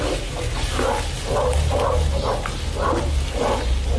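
A plastic spatula scraping and stirring red curry paste and coconut milk around a hot wok, in quick repeated strokes about two to three a second from about half a second in, over a light sizzle.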